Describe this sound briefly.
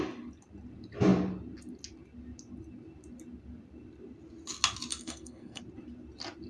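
Close-up mouth sounds of biting and chewing crisp, unripe green mango.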